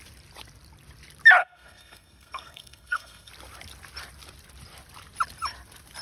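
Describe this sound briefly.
A cattle dog giving short, high-pitched whining yelps, a dozen or so scattered irregularly and loudest in close pairs, while it paws at a muddy stream of running water.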